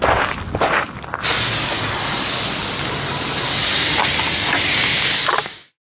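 An aerosol spray paint can spraying in a steady hiss for about four seconds, after a second and a half of scuffing. There are a few sharp clicks near the end, and then the sound cuts off abruptly.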